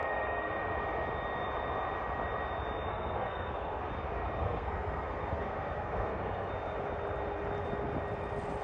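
Boeing 787-9 Dreamliner's twin turbofan engines running at takeoff power: a steady jet roar with a thin high whine held through it.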